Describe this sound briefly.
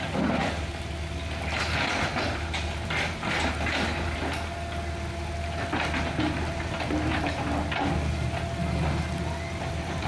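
Compact crawler excavator working in a rocky streambed: its diesel engine runs steadily.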